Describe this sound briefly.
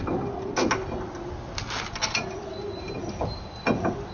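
Irregular metal clinks and knocks, some briefly ringing, as a KIA Ceed's front brake caliper parts are handled and fitted back over the brake disc.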